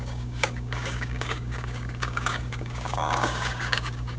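A sheet of paper being folded and creased by hand, with soft rustles and small crinkles that are a little louder about three seconds in, over a steady low hum.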